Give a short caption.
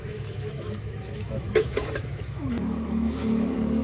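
Water running from a plastic water cooler's tap into a steel cup, with a couple of sharp metal clinks.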